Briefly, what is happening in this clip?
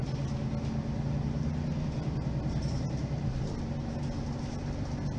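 Diesel engine of a standing Mercedes-Benz Citaro G articulated city bus idling steadily.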